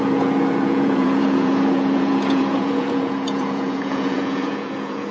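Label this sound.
motor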